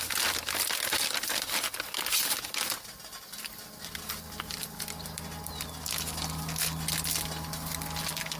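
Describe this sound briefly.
Plastic food packaging crinkling and rustling in quick irregular crackles as it is handled and torn open.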